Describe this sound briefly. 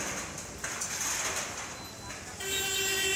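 Concrete debris crumbling and falling in noisy rushes as a demolition excavator's arm breaks the top of a building.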